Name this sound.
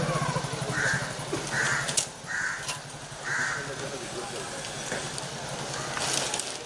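bird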